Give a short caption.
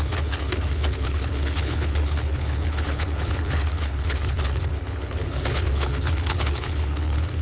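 Off-road vehicle driving slowly up a rocky dirt trail: a steady low engine and drivetrain rumble, with frequent clicks and knocks from stones under the tyres and the vehicle rattling over the rough ground.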